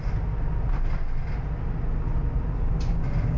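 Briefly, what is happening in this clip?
Bus running, heard from inside the cabin: a steady low engine and road rumble.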